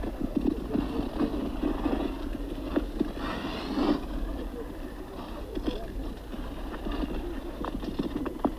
Utena, Lithuania, ice skaters
frozen lake, ice skaters. contact mics on ice